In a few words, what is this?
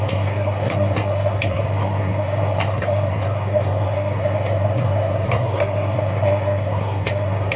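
room hum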